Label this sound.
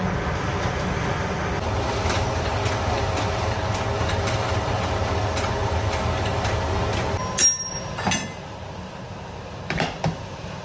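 machinery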